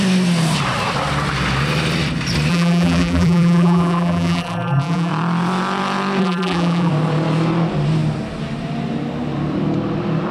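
Nissan Micra rally car's engine revving hard as it drives past, the pitch falling and climbing again with lifts and gear changes, with a sudden drop about six and a half seconds in.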